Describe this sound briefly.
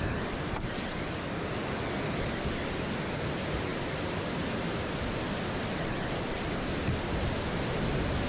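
Whitewater rapid rushing steadily around a kayak running through it.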